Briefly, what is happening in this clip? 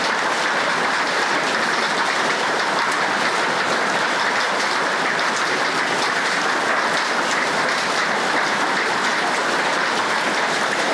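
Hail and heavy rain pelting paving and a roof: a loud, steady, dense rush of countless small impacts that does not let up.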